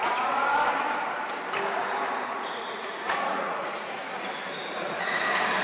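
Badminton hall ambience: a few sharp knocks of shuttlecocks being hit, and short high squeaks of court shoes on the court mat, echoing in the large hall.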